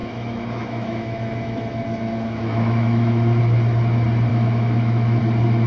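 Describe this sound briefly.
Jenn-Air dishwasher running a rinse-only cycle.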